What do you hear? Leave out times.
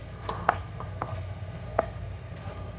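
Wooden spatula stirring chickpeas and spiced tomato-onion masala in a pan, with irregular knocks and scrapes of the spatula against the pan.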